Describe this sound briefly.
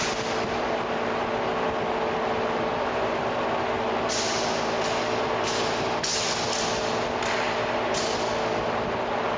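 Spear and broadsword striking each other in a choreographed two-man weapons set: sharp clacks that ring briefly. Two single hits come first.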